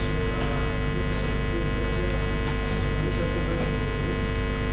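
Low, steady electrical mains hum made of several constant tones, picked up through the lectern microphone and sound system.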